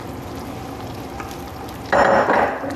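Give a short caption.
Wooden spoon stirring chunks of chicken into a stainless steel stockpot of gumbo, over a faint steady hiss.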